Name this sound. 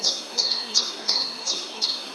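bird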